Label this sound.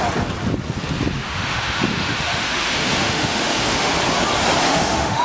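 ocean waves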